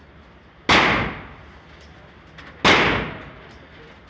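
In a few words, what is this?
gunshot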